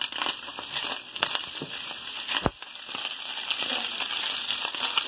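Bacon frying in a stainless steel skillet: a steady sizzle with many small crackles and pops. One soft thump about halfway through.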